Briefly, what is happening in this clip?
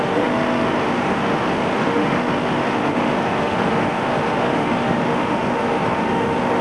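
Motorboat engine running steadily at speed while towing two water skiers, heard from aboard the boat: a constant hum with a rush of wind and water.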